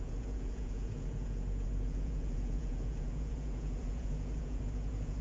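Steady low rumble of road and wind noise inside the cabin of a moving car.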